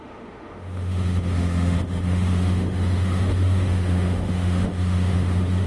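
Long-tail boat engine running steadily, a low drone that begins about half a second in.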